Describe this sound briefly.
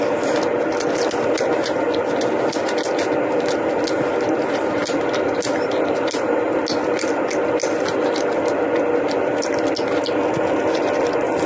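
Crisp, irregular crackling of a dried-seaweed (gim) wrapped Spam rice sandwich being torn apart and handled close to the microphone, over a steady background hum.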